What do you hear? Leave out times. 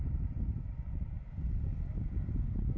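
Loud, steady low rumble of a car on the move, heard from inside the cabin.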